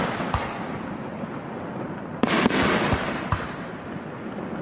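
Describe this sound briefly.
Aerial firework shells bursting one after another, each bang trailing off in a long rolling echo.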